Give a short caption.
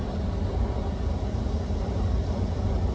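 Steady rushing roar of river water pouring over a weir, with a deep low rumble.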